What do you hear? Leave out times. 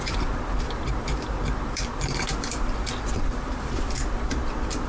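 Scattered small clicks and scrapes of a DIP chip being rocked by hand in its socket and pulled loose from a circuit card, irregular.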